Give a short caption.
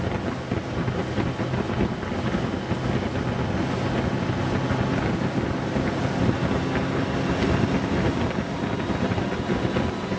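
Honda Gold Wing 1800's flat-six engine running at a steady cruising speed, a constant hum with wind rushing over the microphone.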